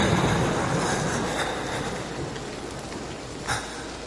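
A thunder-like burst of rumbling noise starts suddenly and dies away over about two seconds, over a steady hiss. A sharp click comes near the end.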